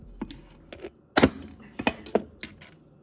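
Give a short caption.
Sharp plastic clicks and knocks from the three-way lid of a double-walled tumbler being worked open.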